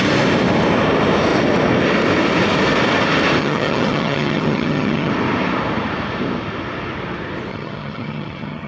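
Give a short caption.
Boeing 737 twin jet engines at takeoff power during the takeoff roll.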